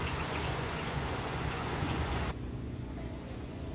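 Food sizzling in hot oil on a street-food stall's pan, with a steady low hum underneath. About halfway through it cuts abruptly to a quieter steady hum with faint crackle.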